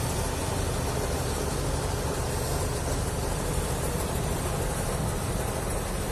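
John Deere 5310 tractor's three-cylinder diesel engine working under load, driving a tractor-mounted Dasmesh 912 combine harvester whose threshing mechanism is running as it harvests rice. The sound is a steady, loud mechanical din with a deep engine drone beneath the clatter of the thresher.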